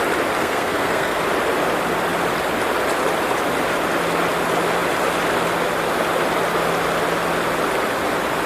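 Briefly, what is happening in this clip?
The American River flowing, a steady sound of moving water.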